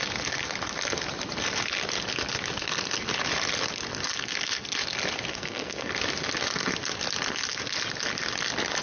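Plastic packaging crinkling and rustling continuously as it is handled, with many small irregular crackles and clicks.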